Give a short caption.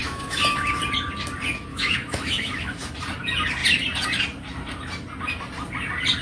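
Pet budgerigars chattering: a busy run of short chirps and squawks, with brief held whistled notes scattered throughout.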